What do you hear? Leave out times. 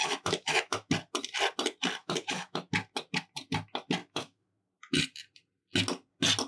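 Clear slime squished and kneaded by hand close to the microphone.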